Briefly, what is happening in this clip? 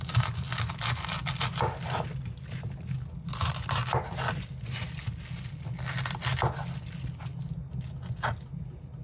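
Chef's knife slicing baby bok choy on a wooden cutting board: crisp crunching and leafy rustling, with three sharp knocks of the blade striking the board. A low steady hum runs underneath.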